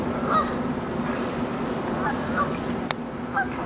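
Scattered short bird calls, honk-like notes repeated every second or so, over a steady low hum, with one sharp click a little after three seconds.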